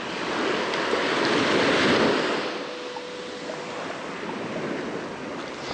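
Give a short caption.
Small waves breaking and washing up a sandy beach.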